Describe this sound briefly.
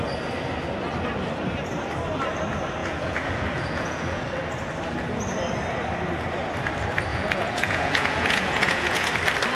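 Crowd voices in a sports hall.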